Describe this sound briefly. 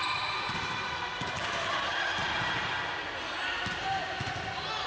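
Volleyball rally: the ball is struck several times by hands and thuds on the court, with sharp hits spread through the rally. Players' voices call out and chatter throughout, echoing in a large sports hall.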